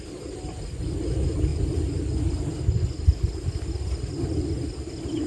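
Night crickets chirping in a steady, evenly pulsing trill, with a second steady high insect tone above it, over a low rumble.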